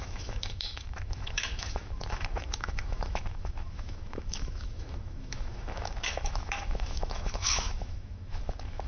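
Close-miked eating sounds: a metal spoon clicking and scraping against a plastic tray as it cuts into soft mousse cake, with wet mouth and chewing noises, in scattered sharp clicks.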